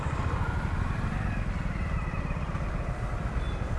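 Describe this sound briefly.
Two-wheeler riding through slow city traffic, a steady low rumble of engine and road noise.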